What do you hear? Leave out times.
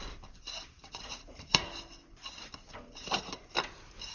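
Scattered light metallic clinks, taps and rubbing of hands fitting a new canister filter onto a John Deere tractor engine that is not running.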